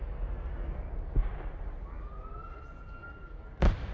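Aerial fireworks going off: a dull thud about one and a half seconds in, then a thin whistle rising slowly for under two seconds, cut off by a loud, sharp bang near the end.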